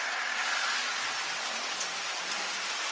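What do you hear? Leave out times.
Steady rain falling on trees, roofs and the ground, an even hiss.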